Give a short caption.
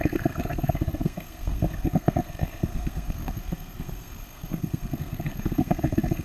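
Muffled underwater sound picked up by a camera in a waterproof housing.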